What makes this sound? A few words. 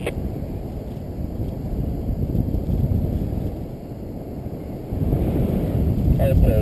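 wind noise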